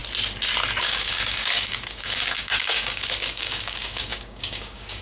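Foil trading-card booster pack wrapper crinkling and crackling as it is torn open by hand, in a dense run of irregular crackles, loudest about one and a half seconds in, then dying away.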